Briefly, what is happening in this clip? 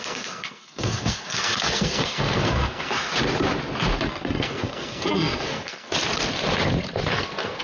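Cardboard boxes and loose debris being rummaged through.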